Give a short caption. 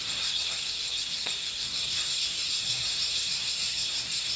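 Insects trilling: a steady high buzz throughout.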